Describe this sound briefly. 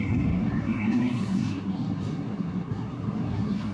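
Outdoor ambience: a steady low rumble.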